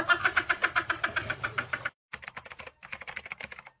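A man laughing hard in rapid, evenly repeated bursts. The laughter breaks off about two seconds in, comes back in thinner bursts after a short gap, and cuts off abruptly at the end.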